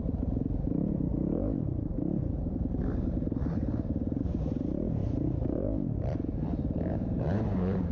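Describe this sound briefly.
Several off-road motorcycle engines revving, their pitch rising and falling and overlapping as the bikes race, over a steady low rumble with a few scattered clatters.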